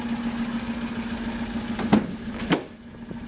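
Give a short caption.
Citroën Jumper's 2.2 HDi four-cylinder turbodiesel idling steadily.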